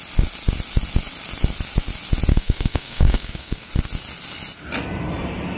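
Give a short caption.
Electric arc welding torches on an automatic beam welding machine striking up and welding, a loud hissing sizzle full of crackles and pops.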